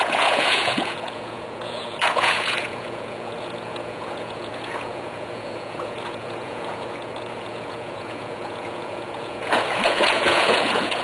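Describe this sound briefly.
Labrador retriever plunging into a swimming pool with a big splash.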